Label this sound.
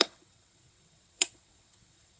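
toggle switch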